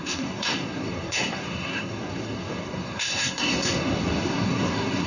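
Steel spoon clinking and scraping against a ceramic plate and the rim of a steel bowl as chopped fruit is pushed off into custard: a few scattered sharp clinks, with a quick cluster a little past halfway. A steady low hum runs underneath.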